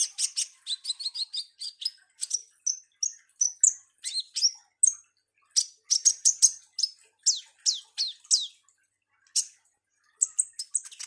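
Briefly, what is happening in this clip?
Caged male kolibri ninja sunbird singing continuously: rapid, high, thin chirps and twittering trills.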